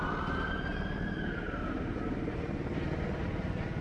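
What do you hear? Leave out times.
Emergency-vehicle sirens wailing, slowly rising and falling in pitch.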